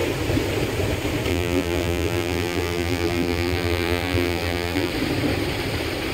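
Steady rush of fast, churning white water in a concrete-edged canal.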